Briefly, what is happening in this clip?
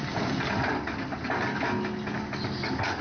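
Sumitomo S265 F2 hydraulic excavator's diesel engine running as the machine works, its note shifting, with frequent sharp knocks and clanks over it.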